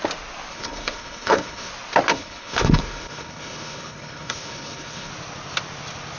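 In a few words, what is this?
knocking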